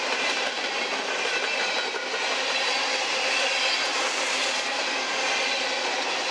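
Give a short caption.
Coal hopper cars of a freight train rolling past close by: loud, steady noise of steel wheels running over the rails.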